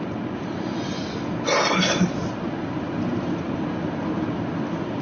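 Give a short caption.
Steady low road and engine rumble heard from inside a moving car's cabin.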